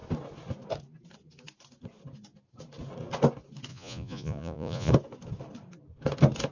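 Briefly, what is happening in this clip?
Latex balloon being handled and rubbed as tape is stuck to it, with irregular rustles and knocks.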